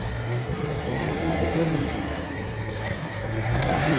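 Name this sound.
vehicle engine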